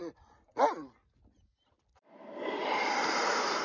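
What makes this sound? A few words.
dog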